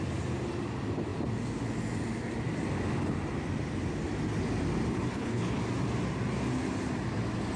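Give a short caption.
City street traffic dominated by buses: bus engines running as a steady low rumble as buses and cars pass along a busy avenue.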